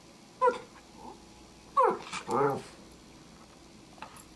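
Cairn terrier 'talking', with a short falling call about half a second in, then a longer two-part call about two seconds in, first falling and then rising and falling. The owner takes these vocal sounds for the dog asking for dinner.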